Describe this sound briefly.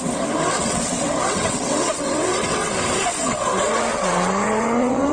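A drift car sliding sideways under power: the engine revs up and falls back over and over, with tyres squealing and skidding on the asphalt.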